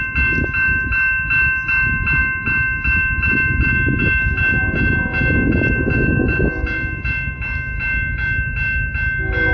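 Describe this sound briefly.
Railway level-crossing warning bell ringing steadily and rapidly over a low rumble.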